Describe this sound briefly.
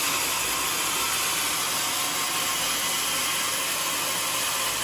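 Band sawmill cutting through a large teak log.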